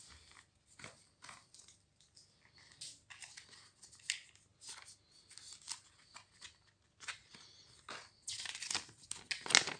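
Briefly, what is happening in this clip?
Hands opening a cardboard product box: scratching and tearing at the box's seal, pulling the box open and rustling paper leaflets. It is a steady run of short scrapes, taps and crinkles.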